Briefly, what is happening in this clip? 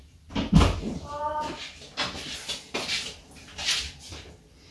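Thumps, knocks and rustling of a person moving about a small room.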